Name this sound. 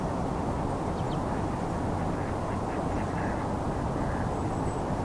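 duck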